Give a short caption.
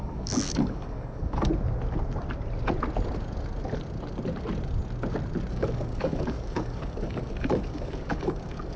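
Small waves lapping and slapping against the hull of a small boat on choppy sea, in irregular splashes over a steady low wind rumble on the microphone.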